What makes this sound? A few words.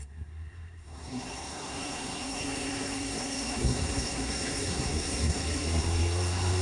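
motor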